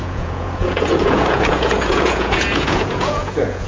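A wooden shipping crate on a pallet scraping and rattling over rough pavement as it is pushed, a steady grinding clatter for about two seconds, over a low hum.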